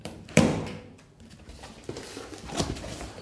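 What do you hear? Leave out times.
Cardboard box being opened and unpacked: irregular scraping and rustling of cardboard and plastic wrapping, with occasional thunks as the flaps and packing insert are handled.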